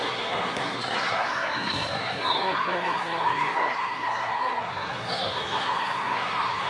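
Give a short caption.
Busy sports-hall ambience in a large, echoing gym: many voices at once, sneakers squeaking on the hardwood floor, and balls bouncing and being hit on the surrounding courts.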